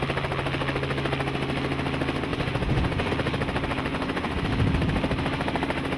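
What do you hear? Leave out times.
Helicopter in flight.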